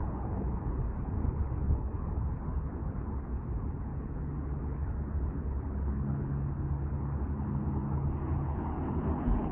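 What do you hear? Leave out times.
Road traffic: cars driving past on a multi-lane road, a steady rumble of engines and tyres, with an engine hum standing out later on.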